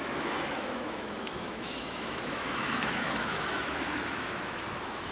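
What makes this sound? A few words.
road traffic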